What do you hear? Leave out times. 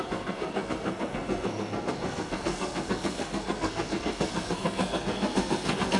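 Steam locomotive approaching with a steady rhythmic chuff of its exhaust beats, growing steadily louder as it draws nearer.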